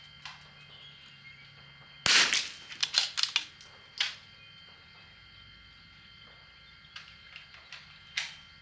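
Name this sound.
rifle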